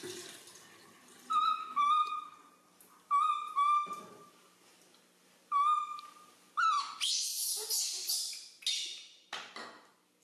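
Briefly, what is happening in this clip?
Baby macaque crying for milk, as it does when hungry.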